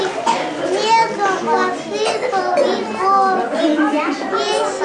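Several young children chattering over one another, a constant mix of high-pitched little voices.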